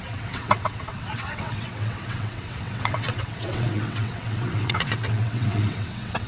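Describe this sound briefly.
Bricklayer's steel trowel knocking and tapping on fired clay bricks as they are bedded in mortar: irregular sharp clicks and knocks, sometimes several in quick succession.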